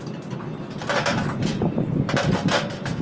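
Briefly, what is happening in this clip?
Sheet-metal clanks and scrapes from the steel parts of a square fire pit being fitted into place.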